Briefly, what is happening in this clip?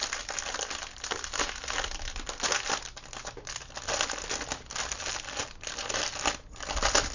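Clear plastic packaging crinkling and crackling irregularly as hands pull at a stuck-down plastic sleeve of diamond-painting drill bags to open it.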